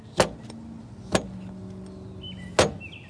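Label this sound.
knock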